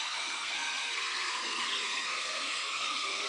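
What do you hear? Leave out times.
Soybeans sliding and rolling down the sheet-steel flights of a spiral seed grader as it sorts them.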